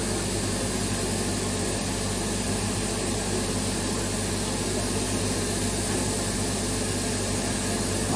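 Steady hiss and low rumble of a narrow-gauge steam train, even throughout with no distinct beats or knocks.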